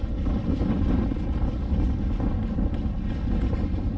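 Wind buffeting a body-worn camera's microphone, a steady low rumble, with faint irregular crunches of footsteps on a gravel dirt track.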